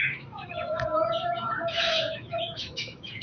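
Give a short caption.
Rose-ringed parakeets calling: a string of short, high chirps and squawks.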